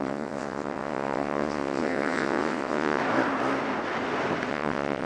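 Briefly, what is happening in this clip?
Dirt bike engine running while riding along a dirt trail, heard from the rider's helmet, its note rising and falling with throttle and gear changes.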